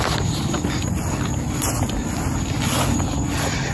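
Footsteps of a person walking across grass and onto loose gravel, soft and irregular, over a low steady rumble.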